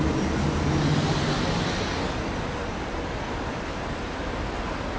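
Steady city street noise of traffic, with a vehicle engine's low hum loudest in the first two seconds and then fading into the general din.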